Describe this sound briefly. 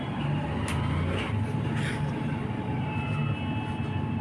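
Inverter welding machine switched on and running on direct mains power, giving a steady hum with a couple of short clicks.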